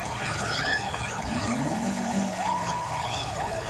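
A car engine revs briefly about halfway through, its pitch rising, over the chatter and calls of a crowd.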